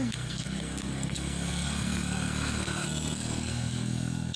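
A vehicle engine running as it passes, at its loudest around the middle and fading toward the end. A single sharp click near the end.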